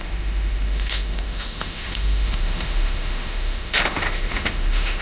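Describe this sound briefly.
A smartphone being handled: scattered sharp clicks and taps of fingers and the plastic body.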